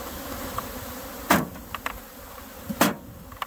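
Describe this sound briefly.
Dense buzzing of a mass of honey bees being shaken from their hive, broken by several sharp knocks as wooden hive boxes are jarred against the shaker box to dislodge the bees.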